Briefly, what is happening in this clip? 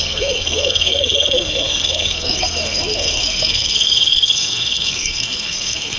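Night chorus of insects.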